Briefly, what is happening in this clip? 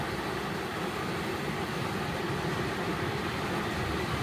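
River water rushing steadily over a shallow rapid of white standing waves, an even, unbroken rush.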